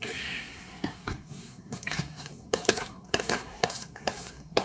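A brief hiss at the start, then a thin plastic deli container being picked up and handled, its sides crinkling and clicking in a run of sharp taps.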